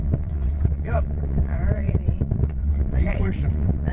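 Steady low rumble of a car driving, heard from inside the cabin, with snatches of a voice over it.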